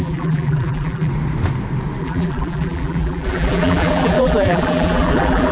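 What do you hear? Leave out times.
Steady low hum of an airliner cabin, with passengers murmuring and moving in the background.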